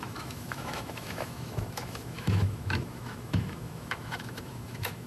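Handling noise from the plastic case of a Tektronix 222A oscilloscope being turned on a bench and a DC barrel power plug being fitted: a few scattered light knocks and clicks, the two strongest about a second apart in the middle.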